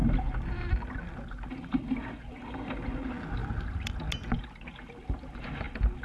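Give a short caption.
Water sloshing and gurgling along the hull of a sailing dinghy under way, uneven, with louder surges now and then.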